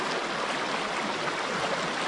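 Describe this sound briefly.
Fast-flowing mountain stream running high, its water rushing steadily.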